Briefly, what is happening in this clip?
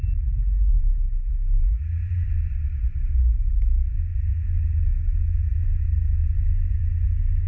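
Dump truck driving slowly, its engine and road rumble loud and heavy on a microphone mounted on the truck's side.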